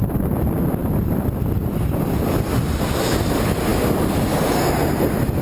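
Heavy wind buffeting the microphone of a camera mounted on a moving bicycle, a steady loud rumble. Road traffic passes, with an oncoming semi-truck going by in the second half.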